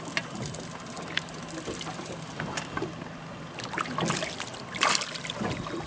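Water slapping against a small boat's hull, wind on the microphone and a low steady motor hum, while a hooked fish thrashes and splashes at the surface as it is reeled in, loudest about five seconds in and again near the end.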